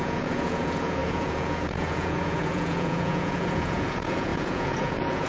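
Steady engine hum and road noise heard inside the cabin of a moving bus.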